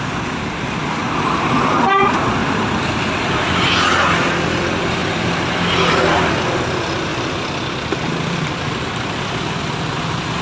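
Road traffic passing close by, with a short vehicle horn toot about two seconds in, and vehicles swelling past around four and six seconds.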